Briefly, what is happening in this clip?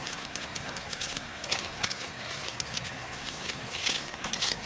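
Crackly crinkling and rustling of a shiny metallic ribbon bow as a tiny Persian kitten bites and paws at it, in quick irregular bursts, with a few faint kitten mews.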